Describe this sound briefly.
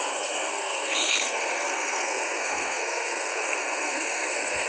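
Small waterfall cascades and a stream running over limestone rocks: a steady, even rush of water.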